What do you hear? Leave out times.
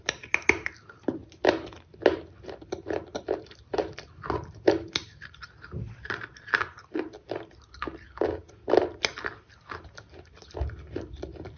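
Close-up sounds of a person biting into and chewing food: many irregular wet clicks and mouth noises.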